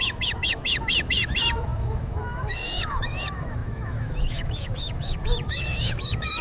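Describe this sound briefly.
Ospreys calling from the nest.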